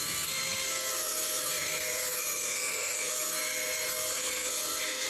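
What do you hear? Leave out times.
Grinder running with a knife blade held to the wheel: a steady motor hum under a harsh grinding hiss that swells and eases as the pressure on the blade changes.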